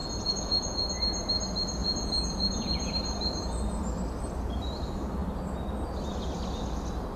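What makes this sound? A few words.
chirping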